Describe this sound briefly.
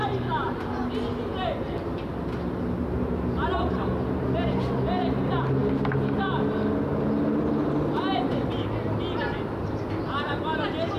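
Voices calling out across an open football pitch, with a low steady background rumble.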